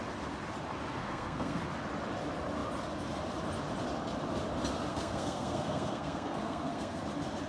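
Freight train cars rolling past on the main line: a steady rumble and rattle of wheels on rail.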